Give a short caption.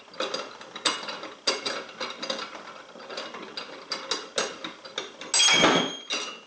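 A clutch compression tool being wound back off a Polaris RZR XP 1000 primary clutch: a run of irregular metal clicks.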